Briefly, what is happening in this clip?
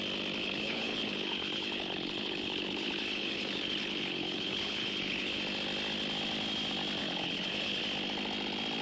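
Husqvarna 555 two-stroke chainsaw running at high revs, cutting into the trunk of a dead ash.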